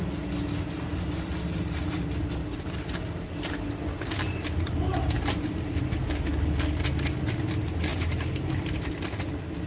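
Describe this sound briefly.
Foil spice packet crinkling as it is shaken and emptied over a bowl of mince, with many small sharp clicks and crackles, over a steady low hum.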